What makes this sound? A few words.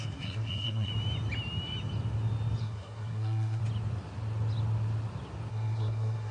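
osprey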